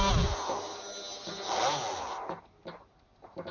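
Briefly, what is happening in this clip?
Small electric motors of a homemade model, its propeller and control-surface drives, running in several separate spells with short quiet gaps between them.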